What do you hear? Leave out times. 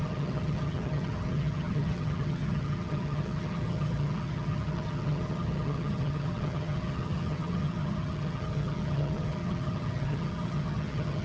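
City street ambience heard while walking.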